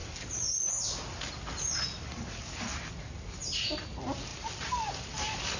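Small birds chirping a few short times, the loudest about half a second in, with a few lower, falling whistled notes later on and faint rustling.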